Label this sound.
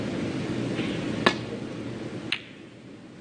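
snooker balls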